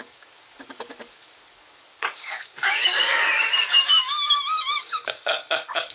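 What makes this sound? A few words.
laughter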